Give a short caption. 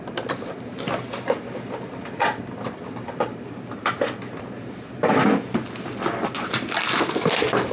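Trading card packs and cards being handled.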